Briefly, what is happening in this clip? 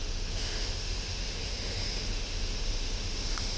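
Handling and wind noise on a moving police camera.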